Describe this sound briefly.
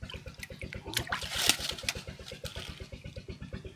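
Pond water splashing and sloshing in short bursts, several times, as a gill net is worked in the water. A steady, evenly pulsing low hum runs underneath.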